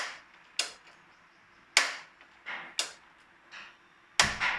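A gas stove's spark igniter clicking about seven times at uneven intervals as the burner is lit. The loudest click, about four seconds in, comes with a low thud.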